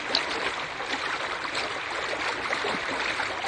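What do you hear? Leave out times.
Shallow river water rushing and splashing over fallen logs and driftwood: a steady rush full of small splashes.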